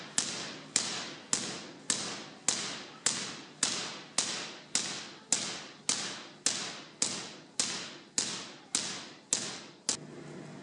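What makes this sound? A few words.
electric spark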